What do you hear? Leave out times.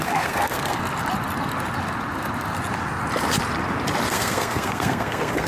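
Water lapping and sloshing around a fishing kayak under a steady background rush, with scattered small clicks and knocks from the rod, reel and hull.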